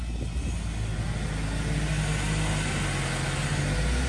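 Rock-crawling truck engines running under load on a boulder climb, growing louder and revving higher toward the end.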